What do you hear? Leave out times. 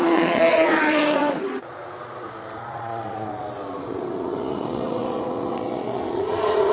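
Racing motorcycle engines at high revs passing on track, their pitch rising and falling.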